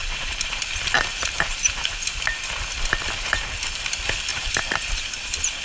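Mountain bike rolling over bumpy grass: a steady low rumble from the tyres, with irregular sharp clicks and rattles from the bike as it goes over the uneven ground.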